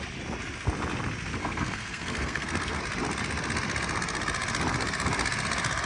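Tractor diesel engine running steadily, with one sharp knock about half a second in.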